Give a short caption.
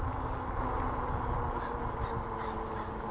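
Wind on the microphone and tyre noise from a moving electric fat-tire bike, with a steady hum from its hub motor.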